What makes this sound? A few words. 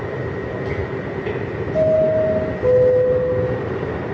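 subway door chime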